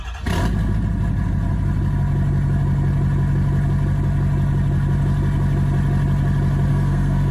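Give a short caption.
Ford Super Duty's Power Stroke diesel cold-started.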